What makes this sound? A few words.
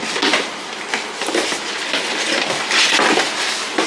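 plastic packaging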